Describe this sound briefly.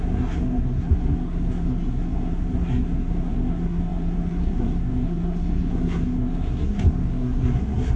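A steady machine hum with a constant low drone. Faint scattered taps and rubbing from the inner tube being pushed into a knobby tire around a steel rim.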